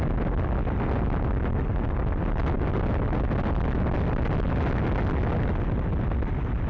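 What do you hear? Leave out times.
Loud, steady wind noise buffeting the microphone of a camera on a moving road bike.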